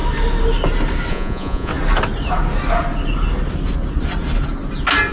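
Outdoor ambience with faint, scattered chirps of small animals such as insects or birds, and a few short, sharp knocks; the loudest knock comes about four and a half seconds in.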